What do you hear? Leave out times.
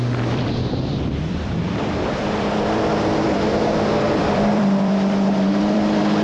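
Yamaha GP1800R SVHO jet ski's supercharged four-cylinder engine running hard under way.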